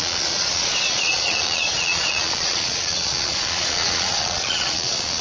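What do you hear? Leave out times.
Evening outdoor ambience: a steady insect hiss over a low steady hum.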